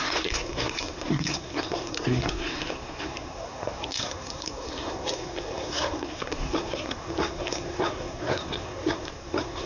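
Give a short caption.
Close-miked chewing of boiled yam with leafy vegetable sauce, eaten by hand: a dense, irregular run of small mouth clicks and bites.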